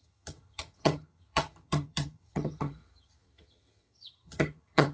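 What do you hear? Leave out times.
Small hand tools and metal parts clicking and tapping on a wooden workbench: needle-nose pliers and a screwdriver worked against a two-stroke piston's small needle bearings.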